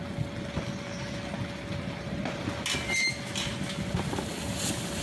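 Black Cat 1.21 Gigawatts fountain firework catching about halfway through with a brief high hiss and thin whistle, then starting to spray sparks with a hiss and a few sharp crackles. Underneath is a steady low rumble.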